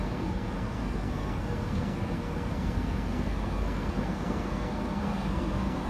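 LNER Mark 4 passenger coaches rolling past along the platform: a steady low rumble of wheels on the rails with a faint hum.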